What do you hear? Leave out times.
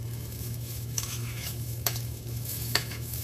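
A butter knife scraping and clicking against a metal measuring cup and a stainless steel bowl as solid coconut oil is scooped out, in scattered short strokes over a steady low hum.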